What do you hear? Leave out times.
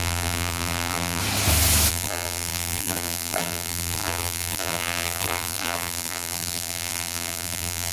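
Diced root vegetables and bacon sizzling steadily in a large stainless steel braising pan, with sugar just stirred in. A metal slotted turner scrapes and clicks against the pan bottom in short strokes as the mix is stirred.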